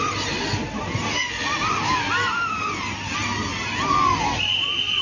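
Several small caged drone-soccer quadcopters flying at once, their motors and propellers whining and constantly sliding up and down in pitch as they manoeuvre. A steady high tone sounds briefly about four and a half seconds in.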